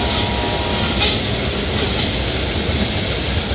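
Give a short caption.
Loaded freight tank cars rolling past on steel wheels: a loud, steady rumble on the rails with scattered clicks as the wheels cross rail joints.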